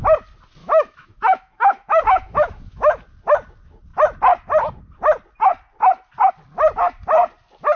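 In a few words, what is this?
dog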